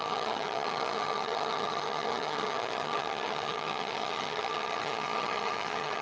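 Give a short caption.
Airliner's jet engines running at taxi power: a steady whine of several held tones over a rushing hiss.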